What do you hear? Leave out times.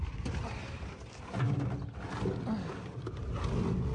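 Crumpled chicken wire rustling, crunching and scraping against a steel tractor loader bucket as it is stomped and pushed down to compact the load.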